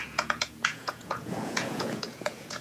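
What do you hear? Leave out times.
Cup-game rhythm.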